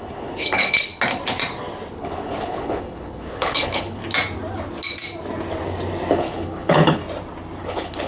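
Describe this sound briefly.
Irregular metal-on-metal clinks and knocks of a steel machine vise being settled on a milling machine's T-slotted table and its hold-down nuts tightened with an open-ended spanner.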